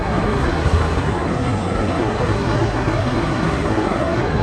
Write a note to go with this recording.
traffic in front of the kennedy tunnel, [XY: smk-h8k -> fr2le]